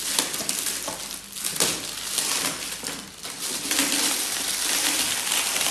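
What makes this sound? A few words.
plastic wrap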